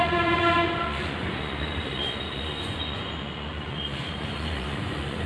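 A horn sounds once, a single steady note lasting about a second, followed by a steady low rumble.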